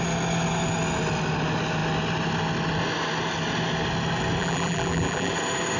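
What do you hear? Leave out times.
Sit Charoen Kan Chang tracked rice combine harvester cutting and threshing rice, its engine and threshing machinery running in a loud, steady drone with a high whine whose pitch drifts slightly up and down.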